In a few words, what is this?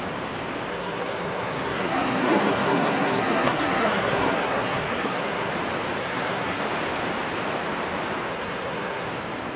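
ocean waves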